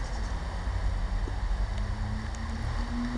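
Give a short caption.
Outdoor rain ambience: a wavering low rumble of wind on the microphone under a faint hiss of rain, with a few light ticks of drips.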